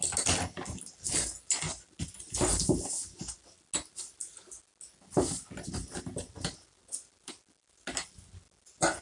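Hands fumbling at a mobile home shower head and its nut through a small access hole in the drywall: irregular scraping, rustling and knocking, with sharper knocks about five and a half seconds in and near the end.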